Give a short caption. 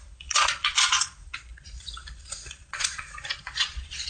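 Hands working a folded paper box.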